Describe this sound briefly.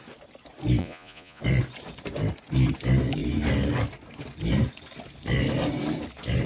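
Piglets grunting repeatedly as they feed together at a trough.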